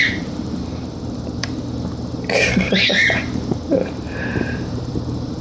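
A man laughing in breathy bursts at the start and again about two and a half seconds in, with a single faint click between them.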